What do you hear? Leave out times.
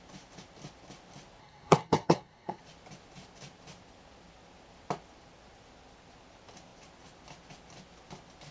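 Onion being sliced on a handheld mandoline slicer.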